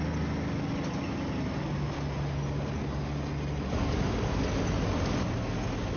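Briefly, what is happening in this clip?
Diesel semi truck (Western Star 4964) pulling an end-dump trailer.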